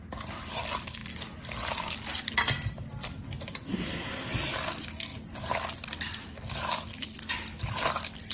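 Hands squishing and kneading a wet mix of raw mutton pieces, egg, chopped onion, garlic and spice powders in a steel pot, with many small irregular squelches.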